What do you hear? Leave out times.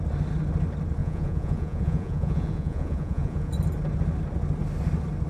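A car engine idling steadily, heard from inside the cabin.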